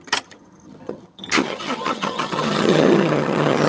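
A sharp click of the cab door latch, then about a second and a half in the farm vehicle's engine cranks and starts, settling into a steady run that grows louder toward the end.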